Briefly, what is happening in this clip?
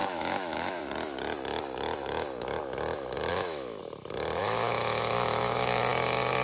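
Two-stroke gas chainsaw cutting a fallen pine limb, its engine revving up and down with the throttle.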